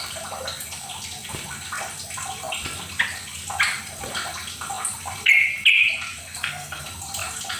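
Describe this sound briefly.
Yellow-vented bulbul (trucukan) calling: about eight short, clear notes at irregular intervals, over a constant trickling, water-like noise.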